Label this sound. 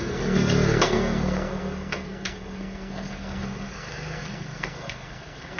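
motorcycle engine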